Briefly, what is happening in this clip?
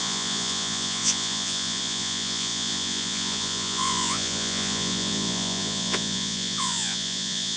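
Steady drone of insects with a few brief squeaking calls and scattered clicks.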